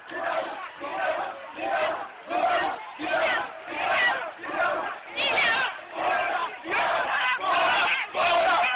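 A crowd of student protesters shouting a chant in unison, in a steady rhythm of about three shouts every two seconds.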